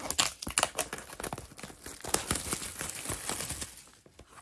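Clear plastic shrink-wrap crinkling and crackling as it is peeled off a small cardboard blind box. The crackles die down about four seconds in.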